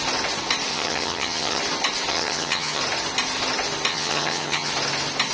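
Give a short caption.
Buffalo V5S automatic cigarette filling machine running: a rapid, even clicking over a steady motor hum.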